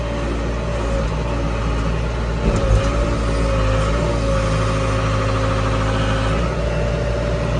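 Case 580L backhoe loader's four-cylinder diesel engine running, heard from inside the cab, as the backhoe boom is worked through its hydraulic controls. About three seconds in there is a thump, the engine note grows heavier under hydraulic load, and a wavering whine comes in.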